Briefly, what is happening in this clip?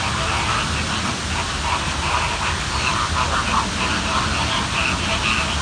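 A flock of flamingos honking and chattering in many overlapping short goose-like calls, over the steady rush of a waterfall.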